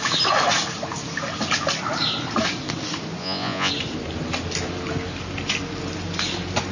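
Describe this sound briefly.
Leonberger dog wading and pawing in a shallow plastic paddling pool.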